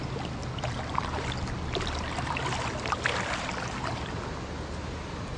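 Creek water running and rippling over shallow riffles. About one and a half to three seconds in, it is broken by a run of short splashes and sloshes from wading upstream through the water.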